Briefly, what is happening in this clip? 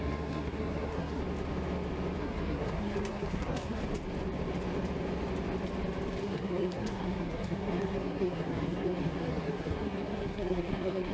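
Scania N250UD double-decker bus's five-cylinder diesel and drivetrain running under way, heard from inside the passenger saloon. It is a steady, loud drone with a faint whine that slides up and down as the speed changes.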